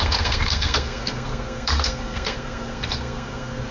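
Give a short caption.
Typing on a computer keyboard.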